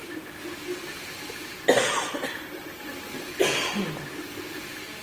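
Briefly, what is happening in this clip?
MakerBot 3D printer running mid-print, its stepper motors and fan giving a steady mechanical whirr.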